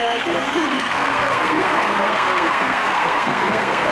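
A small group clapping, with voices talking and calling out over the clapping; the clapping builds about half a second in and keeps on steadily.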